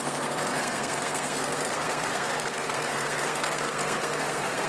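Ford Jubilee tractor's four-cylinder engine running steadily as the tractor drives along.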